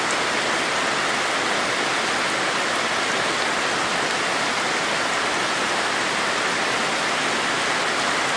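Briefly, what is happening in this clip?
Steady rain falling on leaves and garden plants, an even, unbroken hiss.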